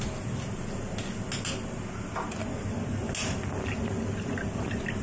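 Steel spoon working soaked dahi vadas into thick spiced yogurt in a steel bowl: soft wet squelching, with a light clink about one and a half seconds in and a sharp clink of spoon on bowl a little past halfway.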